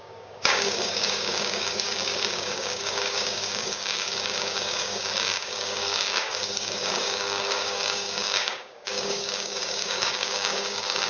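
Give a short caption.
Stick-welding arc from a homemade microwave-oven-transformer AC welder crackling and sizzling steadily over a low hum, breaking off briefly a few times as the electrode is re-struck.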